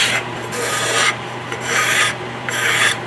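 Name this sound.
wood scraper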